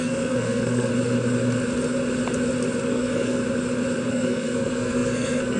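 A steady low hum throughout, with a deeper tone under it for about the first two seconds.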